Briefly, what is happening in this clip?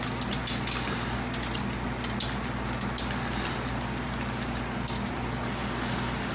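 Shredded mozzarella being shaken from a plastic cup onto peppers on a foil-lined tray: a scattering of faint, short clicks and crinkles. A steady low hum sits underneath.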